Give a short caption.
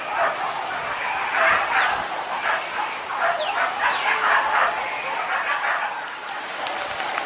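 Hunting dogs barking and yelping.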